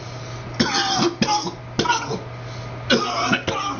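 A man coughing and clearing his throat in short bursts, about a second in and again around three seconds in, over a steady low hum.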